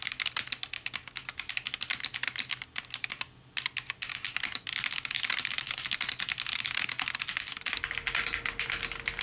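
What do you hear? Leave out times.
Typing on a GamaKay K61 Pro 61-key gasket-mount mechanical keyboard with Gateron Yellow linear switches: fast runs of key clacks in bursts, broken by short pauses.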